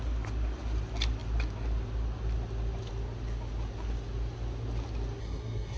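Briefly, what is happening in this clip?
Whole breadfruits being set onto a wood fire, giving a few sharp knocks.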